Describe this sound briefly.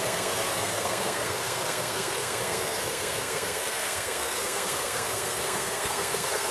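Small waterfall cascading down over boulders into a rocky pool: a steady, unbroken rush of falling water.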